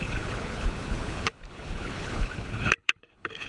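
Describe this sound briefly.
Steady rush of a shallow river flowing over gravel, with some wind on the microphone.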